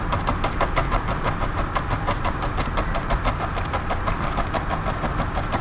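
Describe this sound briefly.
Paintbrush dabbing thick acrylic paint onto a stretched canvas.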